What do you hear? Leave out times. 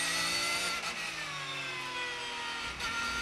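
Porsche 911 GT3 Cup (991.2) race car's flat-six engine, heard from inside the cockpit, running hard on track. The pitch rises through each gear, drops sharply at the upshifts and dips deeper under braking before climbing again.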